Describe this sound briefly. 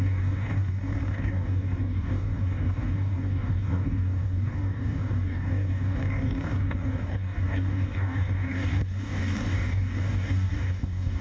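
Wind buffeting the microphone of a camera on a road bike at race speed: a loud, steady low rumble with rushing noise above it.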